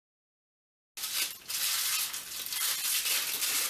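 After about a second of dead silence, the crinkling and rustling of white wrapping being pulled off a small part by hand.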